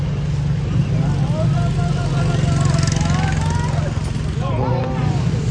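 Voices of people talking at a distance over a steady low rumble, with a split-second dropout just after the start.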